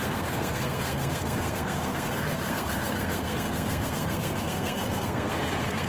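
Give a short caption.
Stiff bristle brush scrubbed steadily back and forth over the surface of a cast concrete sculpture, polishing its finish.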